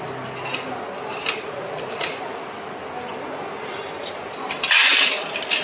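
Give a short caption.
Thin aluminium strips cut from a beer can being bent and handled, giving scattered light metallic clicks and crinkles.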